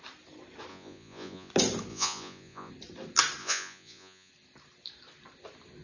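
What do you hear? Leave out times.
Crisp cracks and crunches of fried panipuri shells being broken open with a fingertip and bitten: scattered sharp snaps.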